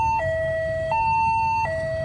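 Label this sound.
crossing siren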